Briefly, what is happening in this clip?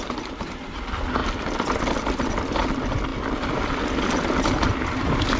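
Mountain bike ridden along a dirt trail: steady tyre and trail noise with rattling knocks from the bike over bumps, and a heavy rumble of wind on the microphone.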